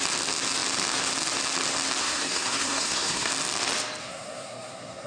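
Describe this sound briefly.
MIG wire-feed welder's arc crackling steadily on the steel shell of a muffler as weld beads are laid.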